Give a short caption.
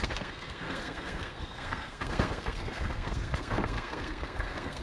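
Electric mountain bike descending rocky singletrack at speed: tyres crunching over dirt and rock, with constant rattling and knocking from the bike over the bumps.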